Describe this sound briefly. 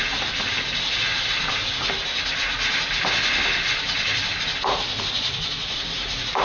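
A steady hiss runs throughout, with a few sharp taps and knocks, about six spread out, as dough is handled and shaped on a cloth-covered table.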